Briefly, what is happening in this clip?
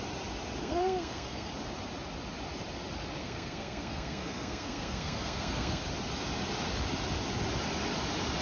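Heavy surf from a rough sea breaking on rocks and a seawall: a loud, steady roar of churning white water.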